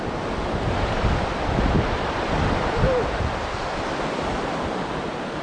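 Surf washing onto a beach, with wind buffeting the microphone in irregular gusts.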